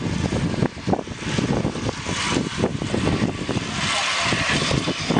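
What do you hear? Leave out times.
Wind buffeting the microphone.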